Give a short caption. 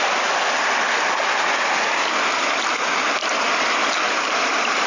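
River water rushing steadily over rocks in a shallow rapid, broken by a few brief dropouts.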